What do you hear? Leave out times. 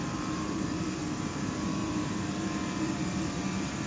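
Refrigeration skid with scroll compressors running: a steady machine hum with a constant high hiss, unchanging throughout.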